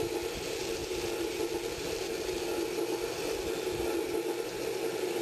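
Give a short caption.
N-scale Santa Fe passenger train running along its track, its small locomotive motor and wheels on the rails making a steady running rumble.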